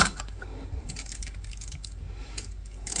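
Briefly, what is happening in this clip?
Light plastic clicks and rattles of LEGO Technic parts being handled, in scattered clusters of a few clicks each.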